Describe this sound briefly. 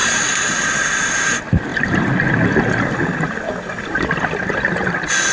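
A scuba diver breathing through a regulator, heard underwater.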